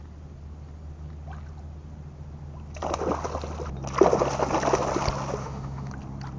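Hooked bowfin thrashing at the surface beside a kayak, splashing water in two bursts, the first about two and a half seconds in and a louder one about a second later.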